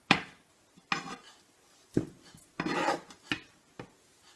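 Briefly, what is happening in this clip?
A black plastic spoon and braised lamb shanks knocking and scraping against a nonstick frying pan as the shanks are put back into the sauce: a string of irregular clicks, knocks and short scrapes.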